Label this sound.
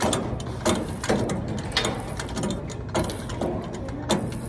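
cable machine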